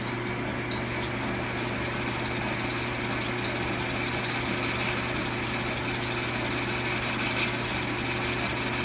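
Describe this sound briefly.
10-inch Logan metal lathe running with a steady motor hum while a lathe tool, fed by hand, cuts a register into the face of the spinning workpiece. A high cutting sound comes in two spells.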